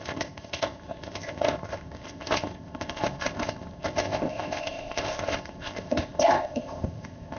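Fingertips pressing and spreading candy "seaweed" dough in the thin plastic mold tray of a Popin' Cookin' sushi candy kit: soft, irregular clicks and crinkles of plastic. A short vocal sound comes about two-thirds of the way in.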